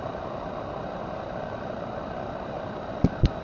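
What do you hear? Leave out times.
Steady background hum, broken by a few short, sharp knocks and clicks.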